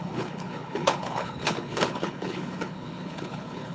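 Plastic toy dinosaurs knocking together in a play fight: a few irregular sharp clacks over the first three seconds.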